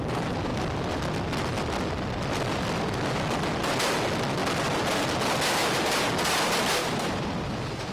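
Explosive charges detonating in sequence to fell a reinforced concrete stadium: many sharp blasts in quick succession, giving way near the end to a lower rumble as the concrete comes down.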